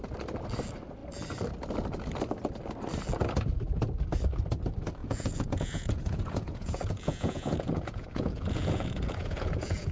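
A large conventional saltwater fishing reel cranked steadily to wind in line, its gears and pawl clicking rapidly and continuously.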